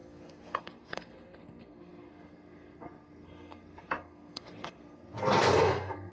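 Light clicks and taps of a screwdriver on the screw terminals of a step-down transformer's terminal block, over a faint steady hum. Near the end comes a loud rustling scrape lasting under a second.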